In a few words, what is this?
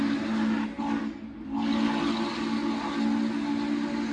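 steam whistle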